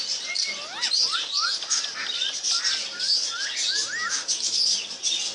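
Caged birds chirping: a run of short rising whistles for a few seconds, over a constant high twittering.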